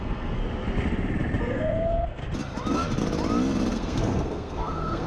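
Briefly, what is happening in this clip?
Dirt bike engine running under a riding rider, revving up several times in short rising sweeps.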